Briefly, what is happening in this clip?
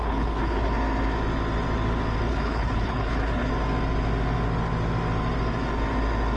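Diesel tractor engine running steadily at a fixed hand-throttle setting, under load while driving a PTO-powered ridging rotary tiller through the soil.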